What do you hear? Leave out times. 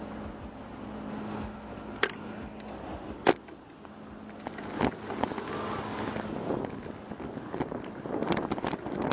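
Road traffic at an intersection: cars driving past with a steady engine hum.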